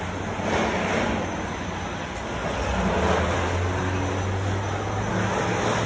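City street traffic noise: vehicles running past with a steady low hum that swells about a second in and again from about three seconds.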